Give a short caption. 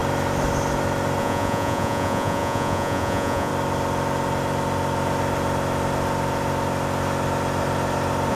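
A steady mechanical drone, like an engine or motor running without change, with faint voices in the background.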